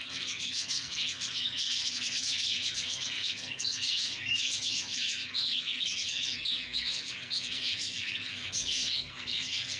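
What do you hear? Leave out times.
Dense, continuous chirping chatter of a crowded aviary flock of cockatiels and budgerigars, many birds calling at once.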